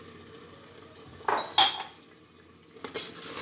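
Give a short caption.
Steel ladle stirring keema in a pressure cooker pot, scraping through the meat over a soft sizzle, with sharp metal clinks as it knocks against the pot.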